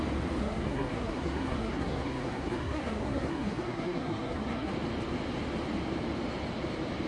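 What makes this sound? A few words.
train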